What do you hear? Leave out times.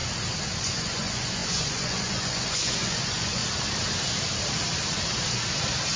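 Steady high-pitched drone of forest insects such as cicadas, with a low rumble underneath and a few faint clicks.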